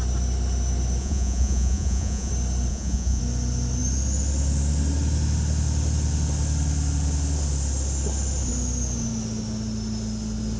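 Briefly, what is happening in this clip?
Tow boat's engine running under way, pulling a parasail.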